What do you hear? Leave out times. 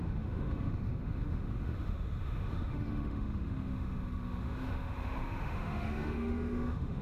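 Honda VFR800's 800 cc 90° V4 engine pulling hard under heavy throttle. Its pitch climbs and drops back at each gear change, several times over. A steady low rush of wind runs underneath.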